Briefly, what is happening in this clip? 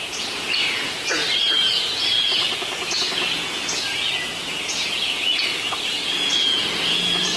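Dawn chorus of many songbirds in northern woodland: overlapping short high chirps, trills and whistled phrases.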